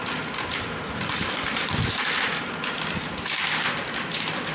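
Dried maize cobs being shelled by hand, kernels scraped off with a crackling rattle and falling into a plastic tub. It comes in irregular bursts, loudest about two and three and a half seconds in.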